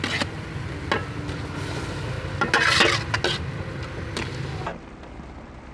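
Metal spoon clinking and scraping against an aluminium pot as cooked beetroot slices are scooped, with a cluster of clinks about three seconds in, over the steady sizzle of beetroot slices dropping into bubbling sugar in a wok.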